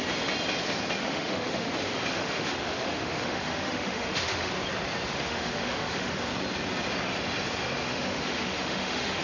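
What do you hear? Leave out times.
Autorack freight cars rolling past at speed: a steady rumble and clatter of steel wheels on rail, with a few brief high wheel squeals.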